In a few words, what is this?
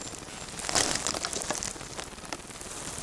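animal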